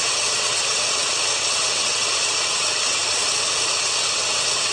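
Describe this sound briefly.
FINEPLACER hot gas rework system's heating nozzle blowing hot gas onto a BGA to reflow new solder balls through a stencil: a steady hiss.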